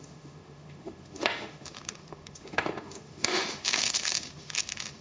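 Small plastic zip-lock bag of bolts and nuts crinkling as it is handled, in several short, irregular bursts, the busiest from about three and a half to four and a half seconds in.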